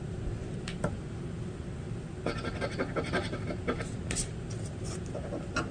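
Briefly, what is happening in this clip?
A metal utensil scraping the coating off a paper scratch-off lottery ticket in quick short strokes.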